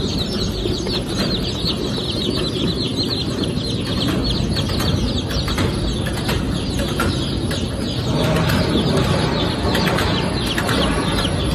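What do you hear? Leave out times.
Many day-old chicks peeping in a dense, continuous chorus of short falling calls. The clicks and knocks of a chick weighing and sorting machine come through it now and then, as its trays tip chicks into the grading chutes.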